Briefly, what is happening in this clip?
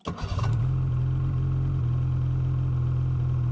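A few knocks.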